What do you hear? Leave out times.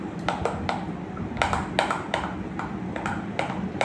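Steel spoon beating thick flour batter in a glass bowl, clinking against the glass in irregular runs of quick ticks.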